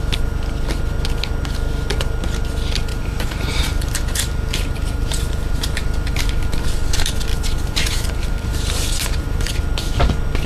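Trading cards being sorted by hand on a tabletop: a run of faint flicks and taps as cards are picked up and laid down, with a few short rustling swishes.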